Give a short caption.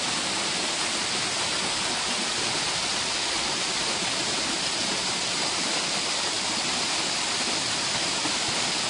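Small waterfall splashing down a stepped rock face.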